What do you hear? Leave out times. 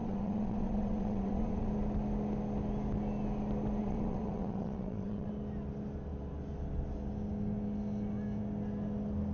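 Ford 6.0L Power Stroke V8 turbodiesel running steadily at around 3,000 rpm under heavy load, pulling an 11,000 lb trailer up a 7% grade. Heard from inside the cab with the windows down, so wind and road noise are mixed in with the engine drone.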